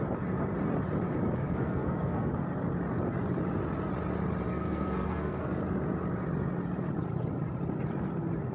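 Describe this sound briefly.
Motor scooter engine running steadily while riding, with wind rushing over the microphone.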